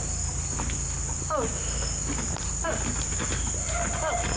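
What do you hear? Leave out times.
Steady high-pitched insect chorus droning throughout.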